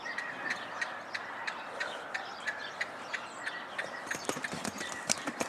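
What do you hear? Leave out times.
Hoofbeats of a young grey Andalusian (PRE) stallion moving loose on dirt, an irregular run of soft thuds and clicks.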